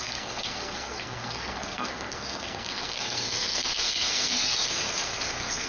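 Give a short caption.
Besan-battered potato vadas deep-frying in hot oil in a kadhai.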